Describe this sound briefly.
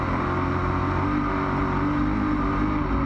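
Dirt-track race car's engine heard from on board, running loud, its pitch rising and falling as the throttle comes on and off around the oval, over a steady rush of wind and road noise.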